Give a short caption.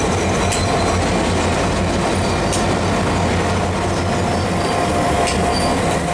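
Diesel-hauled passenger train passing close by at low speed.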